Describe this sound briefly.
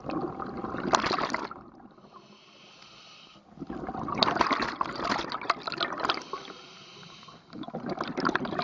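A scuba diver breathing through a regulator: long bursts of bubbling exhaust alternate with shorter hissing inhalations, about three breaths in all.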